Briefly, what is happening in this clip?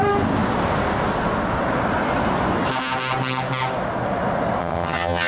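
Heavy lorries and cars passing close by, with truck diesel engines running. Truck air horns sound.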